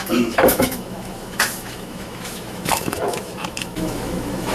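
Dishes handled on a kitchen counter: a few sharp knocks and clinks, about a second apart.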